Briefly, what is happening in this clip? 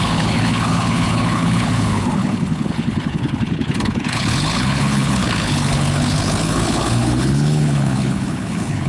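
Engine of a small tracked field machine running hard as it churns through deep mud.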